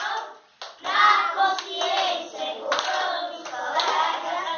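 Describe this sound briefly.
A group of children singing together in phrases while clapping their hands in a body-percussion rhythm, with short breaks between phrases.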